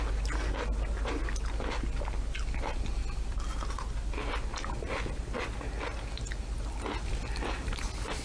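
A person chewing and crunching food close to the microphone: many small irregular crunches and wet mouth clicks.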